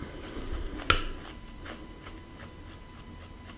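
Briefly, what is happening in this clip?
A sip of whisky from a tasting glass with a sharp click.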